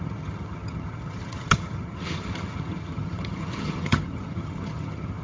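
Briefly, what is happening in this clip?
Sharp knocks of a metal bank stick being worked into frozen ground.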